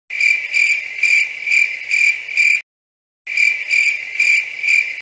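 Crickets chirping in an even pulse, about two chirps a second. The sound cuts off abruptly about three seconds in, returns after a moment of dead silence, and cuts off again near the end.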